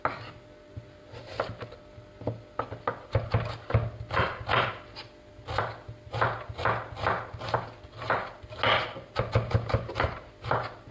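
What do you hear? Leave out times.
Kitchen knife slicing onion into half rings on a wooden cutting board.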